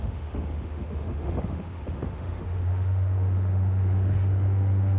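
Outboard motor running behind a moving boat, with wind buffeting the microphone and water splashing. A bit more than halfway through, the engine hum grows louder and steadier.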